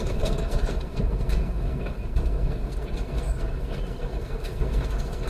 enscherange, rackesmillen, flour bag
At the roof floor of the historical mill. The sound of a construction that lifts up the flour bag from the streetz ground with a metal chain through a wooden floor door.
Enscherange, Rackesmillen, Mehlsack
Im Dachgeschoss der historischen Mühle. Die Klänge einer Konstruktion, die mittels einer Eisenkette en Mehlsack von der Straße durch eine sich öffnende und schließende Holzluke hinaufzieht.
À l’étage sous le toit dans le moulin historique. Le bruit du mécanisme qui soulève le sac de farine du niveau inférieur avec une chaine en métal à travers une trappe dans le plancher en bois.